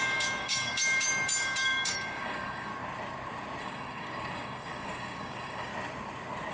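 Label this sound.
train horn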